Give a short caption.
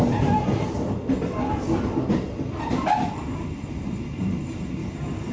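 Passenger train running along the track, heard from inside the coach.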